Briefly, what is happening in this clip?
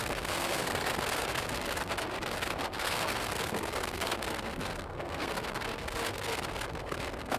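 Loud, steady wind rush buffeting a phone microphone on a moving motor scooter, mixed with the scooter's engine and road noise.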